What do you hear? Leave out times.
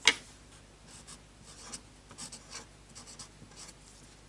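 Writing by hand on a small slip of paper.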